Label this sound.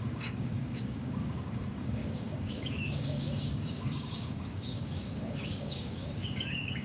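baby birds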